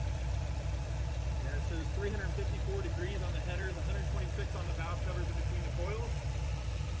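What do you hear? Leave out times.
Car engine idling steadily with the hood open, a continuous low hum; the engine is warm, with coolant flowing through the upper radiator hose.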